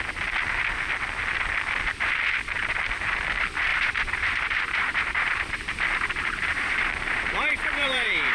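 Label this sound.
ocean surf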